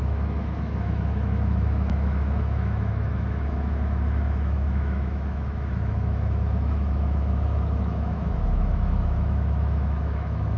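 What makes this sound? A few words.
rumble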